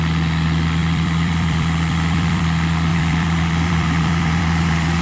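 Kubota M7950DT cab tractor's diesel engine running steadily at working revs, a constant low drone with no change in pitch.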